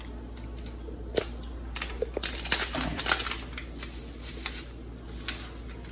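Small plastic packet of dried thyme crinkling and being tapped as it is shaken out, giving a scattered run of light, sharp clicks, thickest over the first half.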